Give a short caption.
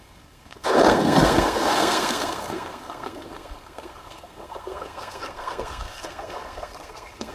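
A person jumping off a rock ledge into a river.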